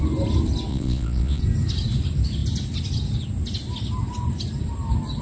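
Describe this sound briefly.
Outdoor ambience: small birds chirping here and there over a steady low rumble and a faint constant high hiss.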